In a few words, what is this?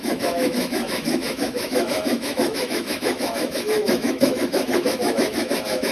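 hand scraping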